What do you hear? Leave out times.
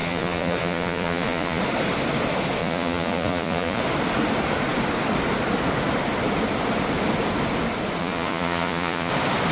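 Waterfall rushing down a narrow rock chute, a loud, steady roar of falling water.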